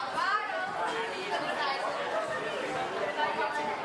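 Audience chattering in a hall: many voices overlapping, no one voice standing out.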